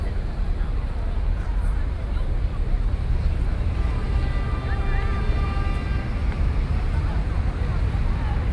the Bund, Shanghai - Tourist area
the Bund's environmental sounds, Traffic Sound, Bell tower, Very many people and tourists, Binaural recording, Zoom H6+ Soundman OKM II